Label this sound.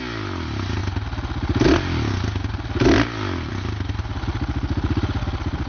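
motorcycle engine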